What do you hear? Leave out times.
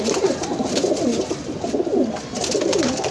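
Domestic pigeons cooing continuously in a loft.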